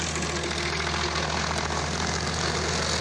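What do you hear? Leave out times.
Rayco RG50 stump grinder's engine running at a steady speed.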